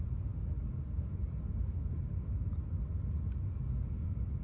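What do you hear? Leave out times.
Steady low rumble of a Shinkansen bullet train running, heard inside the passenger cabin.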